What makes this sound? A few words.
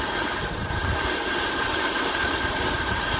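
firework fountain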